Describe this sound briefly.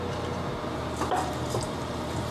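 Ginger slices frying gently in hot sesame oil in a nonstick wok, a soft steady sizzle. A few sharp knocks come from a wooden spatula hitting the wok as the slices are stirred.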